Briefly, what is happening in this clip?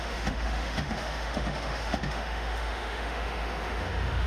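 Steady low mechanical rumble of forge equipment running, with a few faint knocks as the red-hot steel bar is handled on the anvil.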